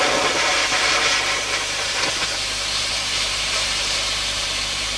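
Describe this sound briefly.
An engine running steadily.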